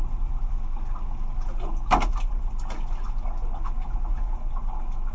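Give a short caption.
Boat's engine running steadily with a low rumble.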